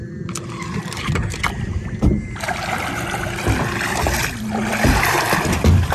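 Steady low hum on a boat with scattered knocks, growing noisier and louder over the second half.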